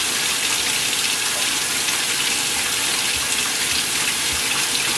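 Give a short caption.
Maytag Centennial top-load washer filling its tub during the sensing stage of a delicate cycle: a steady, unbroken rush of water pouring in.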